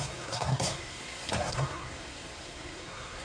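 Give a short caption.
Slotted metal spoon scraping and clinking against an aluminium kadai, stirring dry chilli and coriander powder in irregular strokes.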